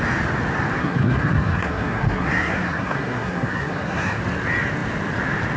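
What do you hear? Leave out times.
Crows cawing now and then, about five short calls, over steady outdoor street noise.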